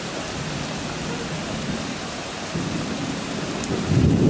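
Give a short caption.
Thunder rumbling over steady rain.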